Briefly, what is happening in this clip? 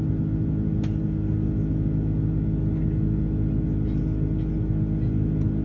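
Steady jet engine drone and rumble inside the passenger cabin of an Airbus A330, a constant hum of several steady tones.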